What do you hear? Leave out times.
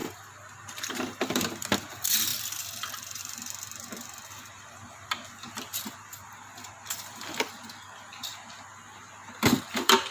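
Scattered clicks, taps and rustles of hands working wire leads and plug connectors on an air cooler's circuit board.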